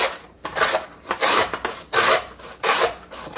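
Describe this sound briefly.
Korean radish being julienned on a plastic mandoline slicer with a serrated julienne blade.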